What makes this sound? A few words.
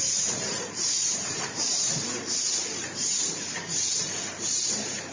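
air pump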